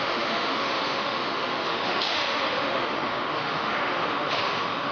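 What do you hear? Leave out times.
Steady machinery running noise.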